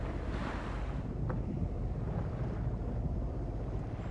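Wind buffeting the microphone over the wash of sea water, with a steady low hum underneath and a couple of faint knocks.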